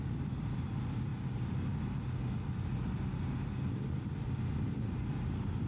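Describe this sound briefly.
Motorcycle engines in a large group ride, including the rider's Honda Rebel 1100 parallel-twin, running in slow stop-and-go traffic.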